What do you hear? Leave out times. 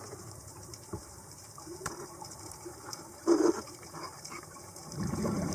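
Scuba diver's breathing heard underwater.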